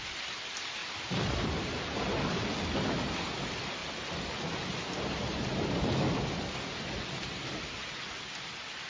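Steady rain with a long roll of thunder that breaks about a second in, rumbles for several seconds and slowly dies away.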